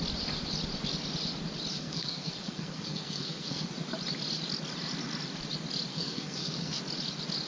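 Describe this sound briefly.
A steady chorus of insects chirping, high-pitched and finely pulsing without a break, over a low rumble.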